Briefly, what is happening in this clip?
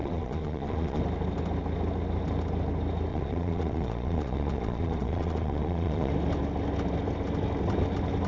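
Piper PA-28-180's four-cylinder Lycoming engine running steadily at low taxi power, heard from the cockpit.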